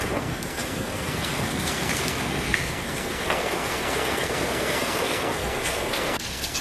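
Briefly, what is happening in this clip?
Heavy wind-driven rain pouring down.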